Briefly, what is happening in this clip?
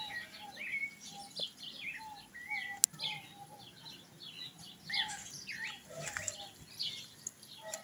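Several small birds chirping faintly, with many short, overlapping calls all through, over a low steady hum and a few sharp clicks.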